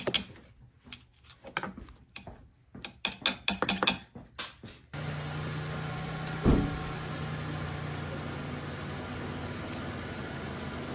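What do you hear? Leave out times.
Small metal clicks and scrapes of a flathead screwdriver turning the main jet in a small-engine carburetor, in two quick flurries.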